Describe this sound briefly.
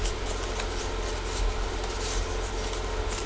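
A deck of tarot cards being shuffled and handled by hand: scattered soft clicks and snaps of card stock, over a steady low hum.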